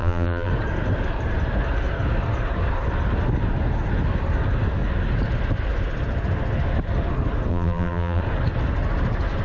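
Wind buffeting the microphone and road noise from an electric bike ridden along a city street, a steady loud rush with a heavy low rumble and a faint whine that drifts up and down in pitch.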